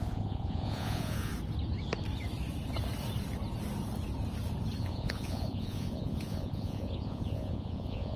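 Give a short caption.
Minelab Vanquish 540 metal detector sounding its target tone as the coil is swept back and forth over a buried target.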